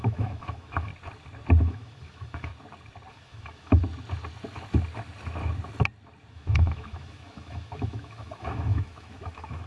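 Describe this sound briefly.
Whitewater rushing around a canoe running a rapid, with repeated low thumps.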